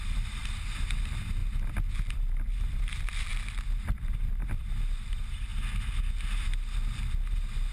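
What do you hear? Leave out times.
Suzuki Grand Vitara driving along a bumpy dirt track, heard from a bonnet-mounted camera in its housing: a steady low rumble of engine and road mixed with wind noise over the microphone. A few sharp ticks are scattered through it.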